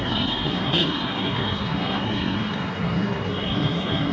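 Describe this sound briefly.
Steady city road-traffic noise from vehicles on the move.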